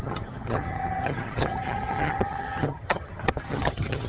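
Car power window motor whining as the driver's side window is run up, in two pushes: a short run about a second in, then a longer one of over a second. A few light clicks and knocks come with it.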